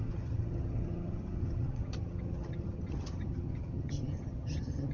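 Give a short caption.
Motorhome driving through city streets: a steady low engine and road rumble.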